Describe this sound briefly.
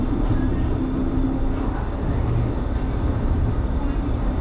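Low-floor light-rail tram running, heard from inside its cab.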